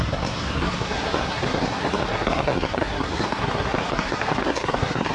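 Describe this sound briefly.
Heavy rain falling steadily: a dense, even hiss of drops.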